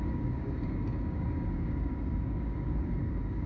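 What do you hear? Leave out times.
Airbus A320neo cabin noise in flight, heard beside the wing and engine: a loud, steady, low-pitched noise of engine and airflow with a thin, steady high tone above it.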